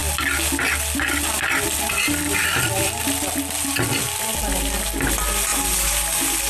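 Pounded chili and garlic sizzling in hot oil in a wok, with a steady frying hiss. A metal spatula stirs the paste, scraping and tapping against the wok several times.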